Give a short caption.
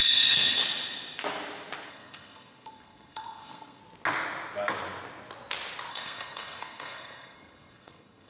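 Table tennis rallies: the plastic ball clicking off the bats and the table in quick back-and-forth exchanges.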